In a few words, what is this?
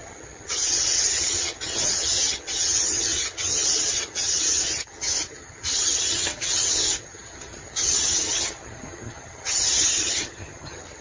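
spray can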